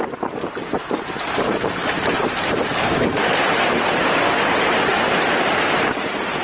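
Ride noise on the open upper deck of a moving bus: a loud, rushing rumble of wind and traffic with scattered knocks. It swells over a few seconds and drops off suddenly near the end.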